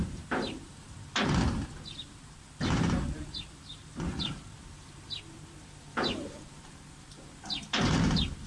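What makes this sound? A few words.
birds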